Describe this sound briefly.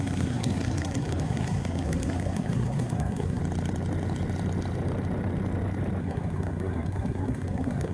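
An RC model airplane's motor and propeller, heard from on board, running steadily at low throttle as it taxis.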